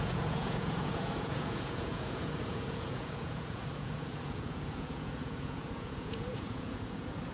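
Insects in the forest, buzzing with one steady high-pitched whine that does not change, over a faint even background hiss.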